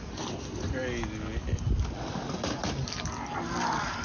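A few sharp clicks and knocks of things being handled on a folding table while a boxed RC car is picked up, the loudest pair about three seconds in, with a faint voice in the background.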